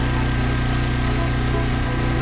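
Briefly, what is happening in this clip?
An engine running steadily at idle.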